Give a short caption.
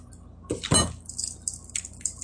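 Eating balut duck eggs: small clicks and crackles of eggshell being tapped with a spoon and peeled.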